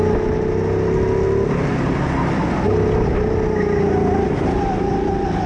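Go-kart engine running at high revs under throttle, heard from the driver's seat, with a steady pitch that drops out for about a second around one and a half seconds in before coming back.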